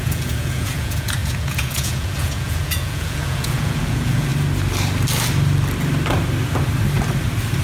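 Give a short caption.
Steady low rumble with scattered knocks and clatter of household things being handled and loaded into a car.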